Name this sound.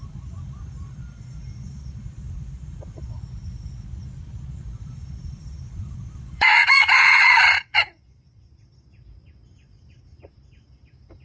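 rooster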